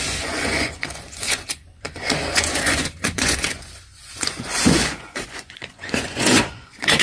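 Long cardboard shipping box being torn open by hand, its cardboard and packing tape ripping and crinkling in irregular bursts, loudest near the end.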